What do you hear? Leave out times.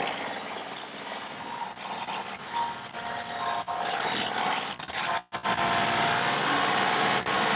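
Compact tractor's diesel engine running while it works a front-end loader in soil, with a wavering high whine over the engine.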